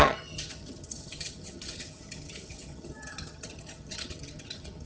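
Scissors snip open a paper packet of active dry yeast with one sharp cut right at the start, followed by faint crinkling and rustling of the packet as the yeast is shaken out over the flour.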